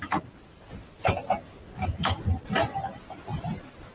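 A few faint, irregular computer mouse clicks.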